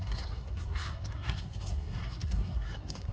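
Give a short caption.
A person chewing a bite of double chocolate chunk cookie close to the microphone: irregular small mouth clicks and crunches, over a low steady rumble.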